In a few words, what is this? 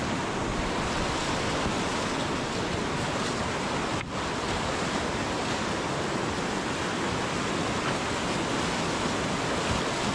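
river rapids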